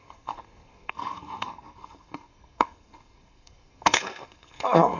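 Hard plastic clicking and scraping as a Jazwares Micro Galaxy Squadron Inquisitor Transport Scythe toy ship is pried open by hand, ending in a loud sharp snap about four seconds in as the hull comes apart. A short voice sound falling in pitch follows just after.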